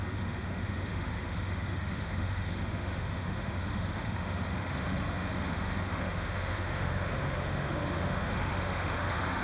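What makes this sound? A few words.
tractor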